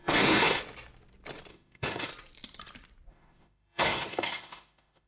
FX SaSc Glass Tiles Shatter Crash
Glass Tiles Shatter Crash
Crash, Glass, Shatter, Tiles